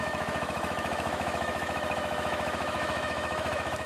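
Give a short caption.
Single-cylinder diesel engine of a two-wheel power tiller running steadily under load with a fast, even chugging knock, and a steady high whine from the machine on top.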